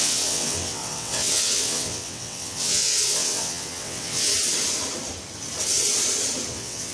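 Vertical measuring-cup snack packing machine running its bagging cycle: a loud hiss of compressed air about every one and a half seconds, about six times here, over steady machine running noise. Each hiss comes from the pneumatic cylinders venting as the sealing jaws work, one per bag.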